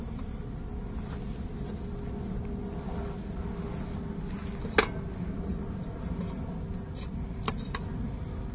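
Twigs being pushed by hand into a small tin-can wood stove: two sharp clicks about four and a half and seven and a half seconds in, over a steady low buzz.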